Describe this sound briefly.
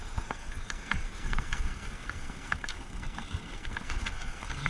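Mountain bike ridden fast down rough dirt singletrack: a continuous rattle of the bike over the bumpy trail with many sharp knocks and clicks, over a low rumble of tyres on dirt.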